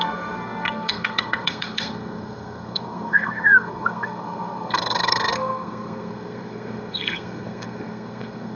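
Budgerigar giving a few short chirps, about three seconds in and again near the end, after a quick run of about eight clicks. A short burst of noise comes about four and a half seconds in.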